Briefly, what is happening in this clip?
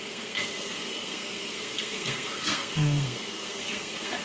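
Pages of an old paperback almanac being turned by hand: soft paper rustling with a few light flicks, over a steady hiss.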